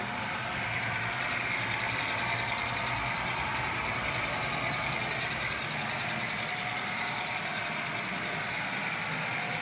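OO gauge model diesel locomotive running along the track with a steady mechanical running noise.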